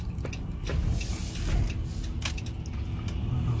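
Car driving slowly, heard from inside the cabin: a steady low rumble of engine and tyres with a faint steady hum, and a brief hiss about a second in.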